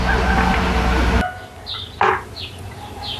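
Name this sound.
bird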